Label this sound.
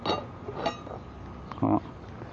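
hand tools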